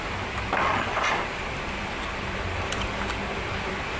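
Handling noise from a plastic phone clamp and tripod rig as a phone is fitted into it: two short scraping clicks about a second in and a sharp click near three seconds, over a steady low hum.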